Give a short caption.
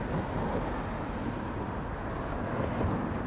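City street traffic.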